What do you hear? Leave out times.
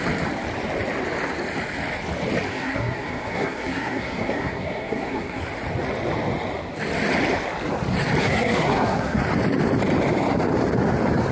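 Small waves breaking and washing up a sand and pebble shore, mixed with wind on the microphone.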